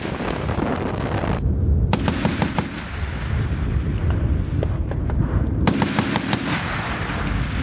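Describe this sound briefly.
Repeated bursts of rapid automatic gunfire over the steady noise of an AH-1Z Viper attack helicopter.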